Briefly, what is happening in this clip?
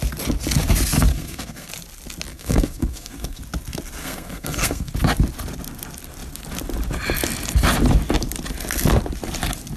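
Corrugated plastic hose being worked and pushed into a hole in cardboard: irregular scraping, crinkling and knocking of the ribbed plastic against the cardboard.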